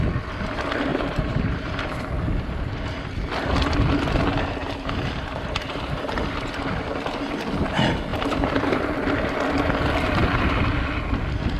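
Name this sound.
wind noise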